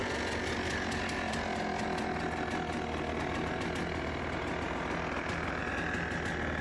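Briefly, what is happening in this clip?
Kawasaki KXT 250 Tecate three-wheeler's liquid-cooled two-stroke single-cylinder engine idling steadily.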